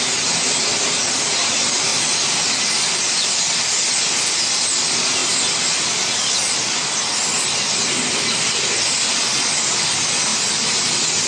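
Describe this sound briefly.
Massed chattering of a large flock of common starlings gathering to roost.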